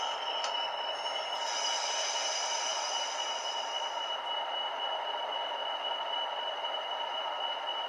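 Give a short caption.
A model Class 40 diesel's DCC sound decoder (Coastal DCC sound file, played through a small tablet speaker) running with the loco at a stand. It gives an engine hum under a high whistling tone that slowly falls in pitch, the Class 40's turbocharger whistle winding down.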